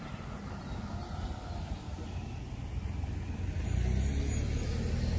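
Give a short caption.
A car, a white SUV, drives past close by.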